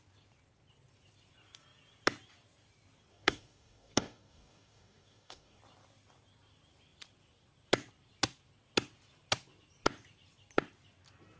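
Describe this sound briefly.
Heavy knife chopping raw mutton on a wooden stump block: sharp single chops at irregular intervals, sometimes two or three close together.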